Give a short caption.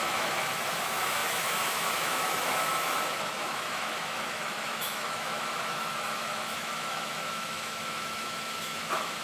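Walk-behind floor scrubber-dryer running: a steady whir with a high whine from its motor.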